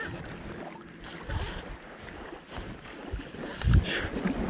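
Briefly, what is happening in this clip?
River water washing around a wading angler, with wind on the microphone and scattered light clicks.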